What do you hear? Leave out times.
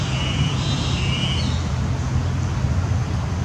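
Outdoor background: a steady low motor hum.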